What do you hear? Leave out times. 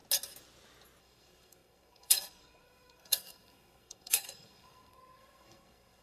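A metal thurible being swung during incensing.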